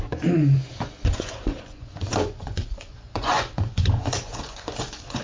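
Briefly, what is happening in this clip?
Cardboard trading-card boxes and plastic card holders being handled: scattered light knocks and clicks.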